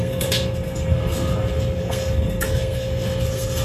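A few faint clicks and crackles of crab-leg shell being picked apart with plastic-gloved hands, the sharpest click right at the start, over a steady faint hum.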